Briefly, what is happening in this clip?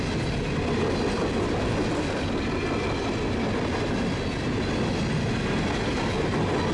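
Empty CSX coal cars rolling past at speed: a steady loud rumble and rattle of steel wheels on the rails, with clickety-clack over the rail joints and faint high ringing tones threading through.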